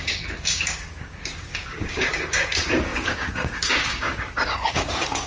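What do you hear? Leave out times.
Siberian husky puppy panting with its head down at its stainless steel bowls, with irregular clicks and scrapes at the bowls.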